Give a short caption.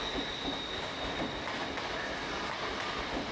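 A train rolling over rail joints with frequent wheel clicks.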